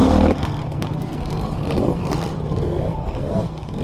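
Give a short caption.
Dirt bike engine ridden hard, its pitch rising and falling with the throttle, heard loud from the rider's helmet camera.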